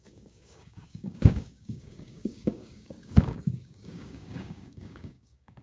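A cardboard box holding a set of frying pans being handled and turned over on a carpeted floor, with rustling and scraping and two dull thumps, one about one and a half seconds in and another about two seconds later.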